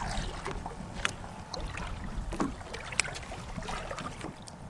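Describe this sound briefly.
Knocks and clunks on a small boat's hull as it is brought into the shallows and gear is handled.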